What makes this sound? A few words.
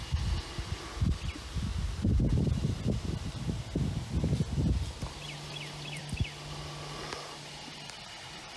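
vehicle engine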